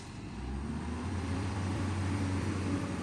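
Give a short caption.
Air hissing out of a vehicle's air-brake system in three short bursts.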